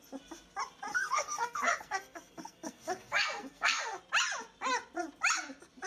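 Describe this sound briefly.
Bouvier des Flandres puppies yelping and whining in a rapid string of short cries, each falling in pitch.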